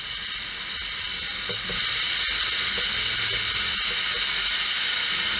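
Steam locomotive letting off steam: a steady hiss that grows louder about one and a half seconds in and holds.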